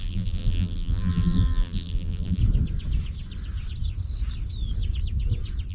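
A sheep bleats once, briefly, about a second in, over birds singing with quick chirps and falling whistled notes. Wind rumbles on the microphone throughout.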